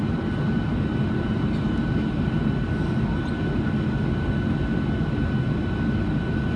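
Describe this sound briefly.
Steady cabin noise of a jet airliner on its landing approach, heard from inside the passenger cabin: a deep, even rumble of engines and airflow with a constant thin whine from the engines over it.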